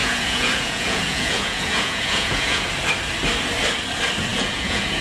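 LNER A4 Pacific steam locomotive 60009 hissing steam, a steady loud hiss.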